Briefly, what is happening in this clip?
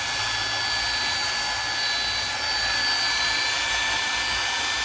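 Electric hair clipper running steadily while cutting hair, a motor whine whose pitch drifts slightly.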